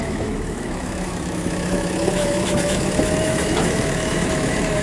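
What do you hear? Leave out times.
Engine sound with a pitch that wavers up and down.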